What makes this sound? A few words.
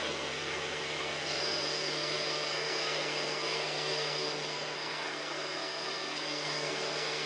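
lens edger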